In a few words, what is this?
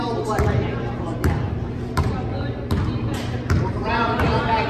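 basketball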